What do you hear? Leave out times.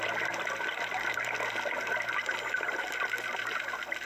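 Underwater ambience heard through a dive camera's housing: a steady crackling, rushing water noise.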